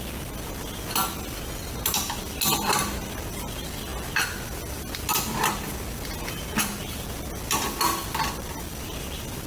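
Sharp metal clicks and clinks, about a dozen at irregular intervals, as a wrench is fitted and turned on the nut of a threaded-rod press pulling a new rear axle bushing into the beam.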